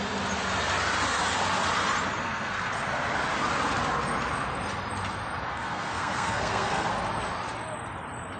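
Road traffic: cars passing one after another on the street, each swelling and fading.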